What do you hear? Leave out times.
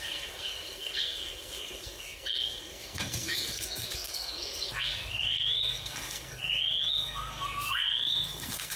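Small birds calling.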